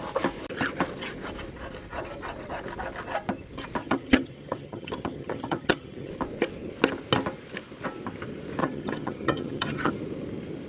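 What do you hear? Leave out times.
Metal perforated ladle stirring and scraping a thick conch meat masala in a large metal pot, with many irregular clicks and knocks of the ladle against the pot.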